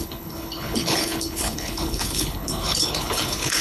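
Ceramic figurines being picked up and handled, giving scattered light clinks and knocks.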